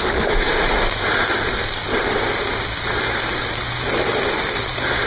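Rain falling on woodland foliage and the forest floor, a steady patter, with a few sharp snaps in the first second.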